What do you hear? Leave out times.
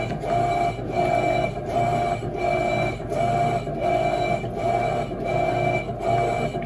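Electrolux LT12F top-loading washing machine, fitted with a new transmission, agitating on its heavy-duty cycle.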